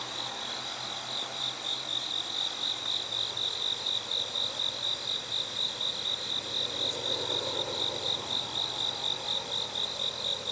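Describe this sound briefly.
Night insects chirping in a steady, rhythmic pulse.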